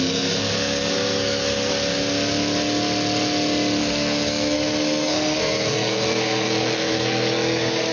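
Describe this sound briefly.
Garden pulling tractor's engine running at full throttle while dragging a weight-transfer sled. Its note holds steady.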